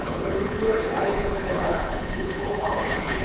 Gomi-Sachkhere-Chiatura-Zestaponi, Chiatura, Georgia - Cable car station in Chiatura
The mechanism of one of the many cable cars in this city is heard while people wait for the next car to arrive.
იმერეთი, Georgia / საქართველო, 3 July, 03:00